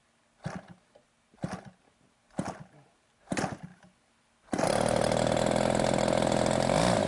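50cc twin-cylinder gas engine on an RC plane being hand-started: five short pops about a second apart as the propeller is flipped, then it catches about four and a half seconds in and runs on loud and steady.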